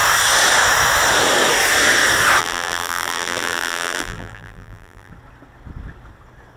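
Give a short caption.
Pressure washer's high-pressure water jet spraying onto porcelain patio slabs.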